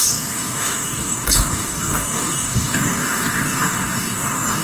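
Two sharp strikes of a machete chopping into a green coconut, about half a second and a second in, the first with a short metallic ring. A steady high insect drone runs underneath, with short high chirps in the second half.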